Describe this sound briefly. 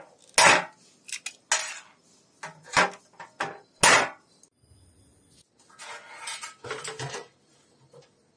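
Metal parts clinking and knocking against each other as they are handled: runs of light clicks.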